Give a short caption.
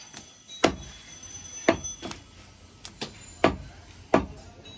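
Heavy chopping knocks on a wooden butcher's block as mutton is cut.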